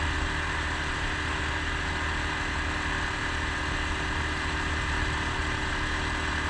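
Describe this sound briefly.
Honda Super Cub C125's single-cylinder four-stroke engine running steadily while the bike cruises at an even speed, with steady wind and road noise.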